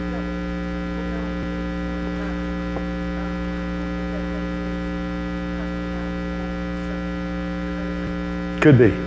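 Steady electrical mains hum in the sound system, with faint, distant talk underneath. A man's voice comes in close to the microphone near the end.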